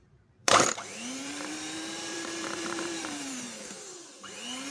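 Electric hand mixer switched on with a click, then its motor whining steadily as the beaters mix flour into cake batter. About four seconds in the motor winds down and drops out briefly, then spins up again.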